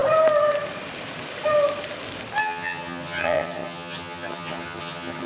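Beagles baying on a rabbit's trail: a handful of short bawls come at irregular intervals of about a second. Dry leaves rustle and crackle faintly underfoot between them.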